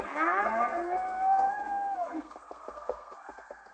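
A yoked ox lowing: one long call that rises, holds, then drops away about two seconds in. It is a thirsty animal's call; the animals are said to want water.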